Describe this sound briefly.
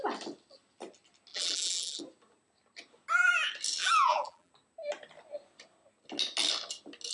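Plastic baby activity-centre toys being turned and handled: short bursts of clicking and rattling.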